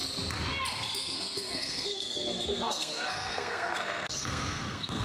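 Sounds of an indoor basketball game echoing in a gym: a basketball bouncing on the hardwood floor, short sneaker squeaks, and players' voices.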